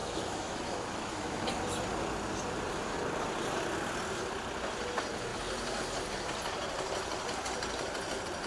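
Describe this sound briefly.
Street traffic going by.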